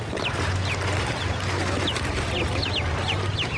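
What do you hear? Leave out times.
A box of newly hatched ducklings peeping nonstop, many short, high, falling peeps overlapping. A steady low hum runs underneath, and there are a few sharp knocks.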